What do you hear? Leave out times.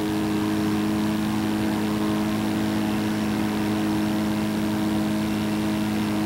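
Steady electrical hum made of several even low tones, unchanging throughout.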